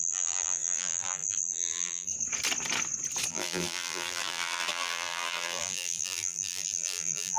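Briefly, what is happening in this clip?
Crickets trilling steadily at a high pitch.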